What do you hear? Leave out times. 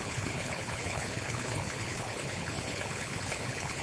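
A jet of water arcing out of a pipe and falling into a pond, giving a steady, unbroken splashing.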